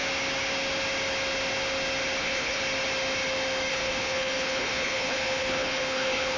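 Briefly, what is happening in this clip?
Electric motor and propeller of an Electrafun RC plane heard from a camera on its nose: a steady high whine under heavy wind rush.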